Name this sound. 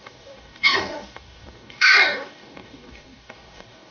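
puppy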